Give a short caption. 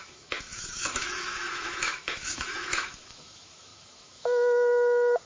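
A rotary telephone dial is turned and whirrs back for several digits, with a click between each.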